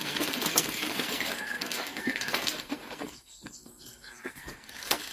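Plastic mahjong tiles clattering and rattling as they are swept into the centre opening of an automatic mahjong table, dying away about two and a half seconds in to a few scattered clicks.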